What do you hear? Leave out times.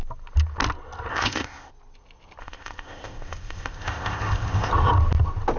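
Handling noise from a .22 air rifle being readied for another shot: scattered clicks and rustling.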